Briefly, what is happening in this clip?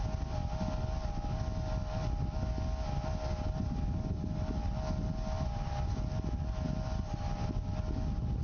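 Will-Burt Night Scan roof-mounted light tower's mast extending, its air compressor running with a steady whine.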